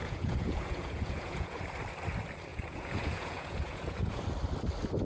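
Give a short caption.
Wind buffeting the microphone over the rush and splash of the wake behind an electric cabin cruiser under way. The low end gusts irregularly.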